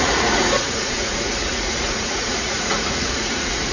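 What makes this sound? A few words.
steam locomotive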